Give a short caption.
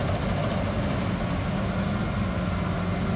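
Combine harvester's diesel engine running steadily under load while it cuts and threshes lodged, storm-flattened rice.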